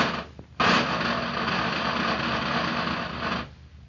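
Military side drum struck with two sticks: one short stroke, then about a second in a sustained drum roll of nearly three seconds that cuts off sharply.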